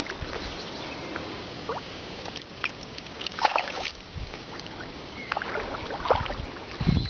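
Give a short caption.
Shoreline ambience: water sloshing, with scattered splashes, clicks and short high chirps.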